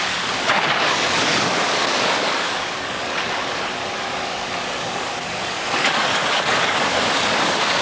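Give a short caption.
Sea surf washing through the shallows: a steady rush of water.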